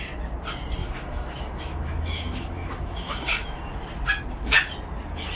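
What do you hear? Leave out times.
Black-headed gulls calling: repeated harsh, short squawks from several birds.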